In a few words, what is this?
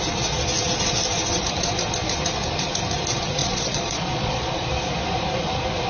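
kitchen utensil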